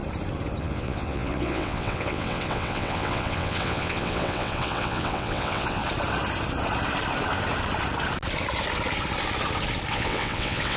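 Muddy water sloshing and splashing as a pair of bullocks and a wooden leveller are dragged through a flooded paddy field, over a steady low rumble. About eight seconds in, the splashing gets closer and busier.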